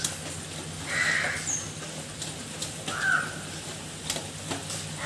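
A crow cawing four times, a second or two apart.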